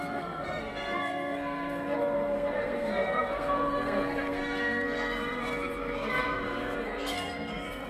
In the Square, Church bells, A lot of tourists